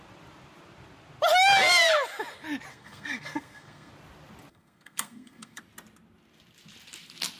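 A woman's short, high-pitched scream of fright about a second in, rising then falling, followed by a few short vocal sounds. Then a few sharp clicks and knocks.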